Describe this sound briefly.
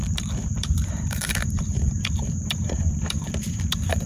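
A person chewing crispy fried rhinoceros beetles.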